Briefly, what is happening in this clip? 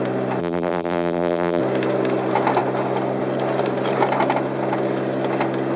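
Car engine and road noise heard from inside the cabin while driving.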